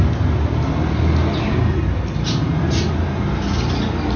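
Steady low background rumble, with a few short sharp clicks about one and a half, two and a half and three seconds in.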